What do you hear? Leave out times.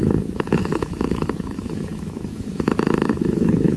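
Domestic cat purring close up.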